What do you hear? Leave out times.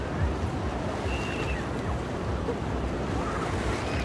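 Sea surf breaking and washing through shallow water, a steady rush of wave noise.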